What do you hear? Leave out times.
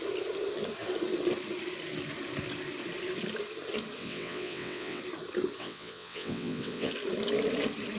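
Bathroom sink tap running in a thin stream into a ceramic basin, with louder, uneven splashing at times as a hand and a pink toy go under the water.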